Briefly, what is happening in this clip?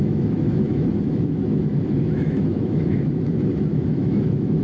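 Jet airliner cabin noise at a window seat over the wing: a loud, steady drone of the engines and the airflow, heaviest in the low range, as the plane descends toward landing.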